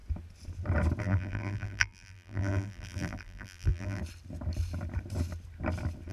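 Footsteps hurrying through dry fallen leaves with loud rustling, over heavy breathing close to the microphone. A single sharp click with a short ring comes a little under two seconds in.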